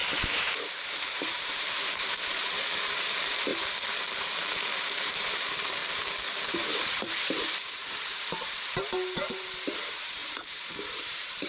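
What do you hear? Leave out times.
Food sizzling as it fries in hot oil in a pan, with a spoon repeatedly scraping and knocking against the pan as it is stirred.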